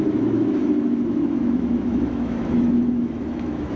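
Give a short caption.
2018 Ford Mustang GT's 5.0-litre V8 running at idle, a loud steady engine drone.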